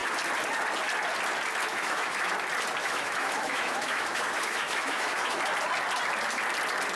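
A crowd applauding steadily: dense, unbroken clapping from many hands.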